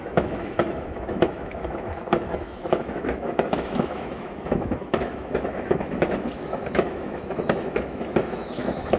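New Year's Eve fireworks going off across a city: a dense stream of sharp bangs and pops, several a second, over a continuous background of more distant bangs.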